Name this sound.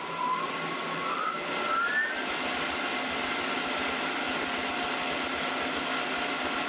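milling spindle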